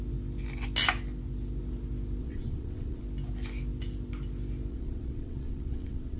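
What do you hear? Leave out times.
Hands handling and pressing black cardstock pieces of a paper box together.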